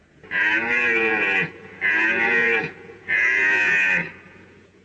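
Red deer calling: three drawn-out, moo-like calls, each about a second long with a slight bend in pitch, the third the loudest. The end of an earlier call is heard right at the start.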